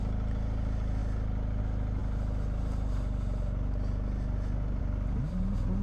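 The boxer-twin engine of a 2020 BMW R1250GS running at low speed with a steady low rumble. Near the end a short pitched tone rises and wavers briefly.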